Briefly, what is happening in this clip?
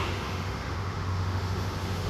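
Road traffic passing close by: cars and motorbikes whoosh past one after another in rising and falling swells.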